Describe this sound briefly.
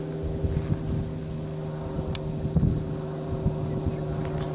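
An engine running steadily with an even low hum, wind buffeting the microphone.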